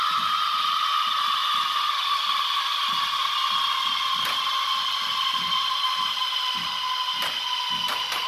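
Many pole-mounted carretilles (correfoc firework fountains) burning together, a loud shrill hissing whistle that slowly sinks in pitch. A faint low beat runs underneath. A few sharp bangs crack out about four and a half seconds in and several more near the end as the fireworks burst.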